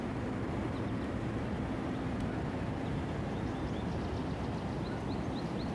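Steady low outdoor rumble, with a small bird giving a quick run of short, high chirps, about four a second, in the second half.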